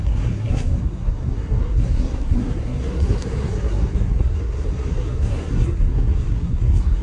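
Wind buffeting the microphone as a steady low rumble, over the wash of choppy sea waves against a concrete tetrapod breakwater, with a few faint ticks.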